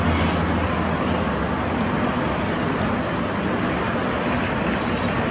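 Steady outdoor background noise picked up by the camera's microphone, with a low hum that fades out about a second in.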